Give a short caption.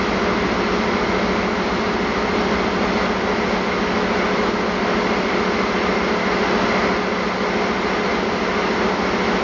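DD16 diesel-hydraulic locomotive's diesel engine running at a steady idle.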